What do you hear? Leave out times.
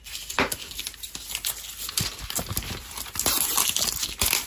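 Paper seal strip being torn and peeled off a plastic surprise-toy egg, with crinkling of the wrapping and plastic handling noises in irregular crackles and rips.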